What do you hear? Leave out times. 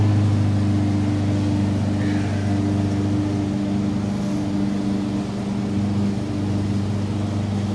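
Steady low machine hum with evenly spaced overtones, unchanging throughout, with a couple of faint clicks.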